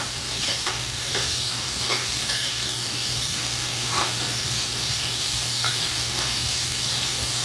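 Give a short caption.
Food sizzling in a frying pan with a steady hiss, over a low steady hum, with scattered clicks of chopsticks and tongs against the pan and bowls.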